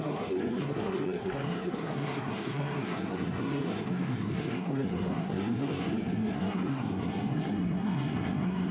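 Offshore racing powerboat engines running flat out as the boat speeds across the water: a steady, deep drone.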